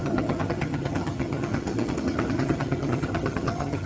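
Footsteps of many people walking along a train station platform, over a steady low rumble.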